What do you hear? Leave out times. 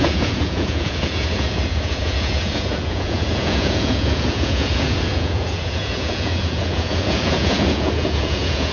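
Norfolk Southern mixed freight train's cars rolling past close by, their steel wheels clicking over the rail joints in a steady clickety-clack.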